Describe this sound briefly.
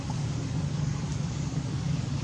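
A steady low rumble of outdoor background noise.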